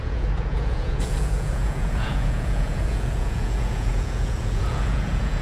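Semi truck's diesel engine running steadily at low revs, a constant deep rumble.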